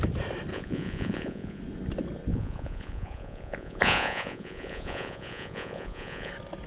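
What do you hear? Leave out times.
An angler breathing hard while fighting a big tuna from a kayak.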